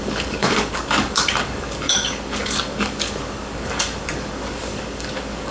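Chopsticks and spoons clicking and clinking against ceramic bowls and plates during a meal: scattered light taps, with one sharper ringing clink about two seconds in.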